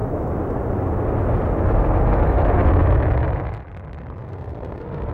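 Low rumble of a Delta II rocket's main engine and solid rocket boosters climbing after liftoff. It swells, then drops suddenly a little under four seconds in to a quieter rumble.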